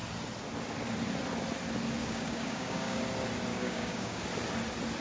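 Steady low engine drone with a held hum, over the wash of water and wind.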